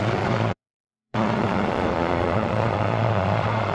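Train passing close by: a loud, steady running noise with a low hum underneath. About a second in, the sound cuts out completely for about half a second, then returns as before.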